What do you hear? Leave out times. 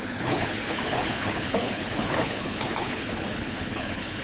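Hyundai tracked excavator's diesel engine running under load while its bucket shifts broken stone, with rocks clattering, knocking and scraping throughout.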